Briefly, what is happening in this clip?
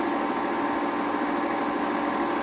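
8mm film projector running steadily: a constant mechanical hum with several held tones and no change in level.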